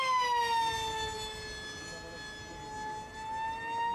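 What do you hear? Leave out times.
Multiplex FunJet RC pusher jet's 2600KV brushless motor and 6.5×5.5 propeller whining in flight, the pitch gliding down and up as it circles.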